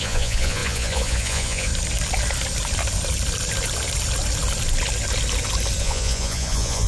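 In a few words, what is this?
water flow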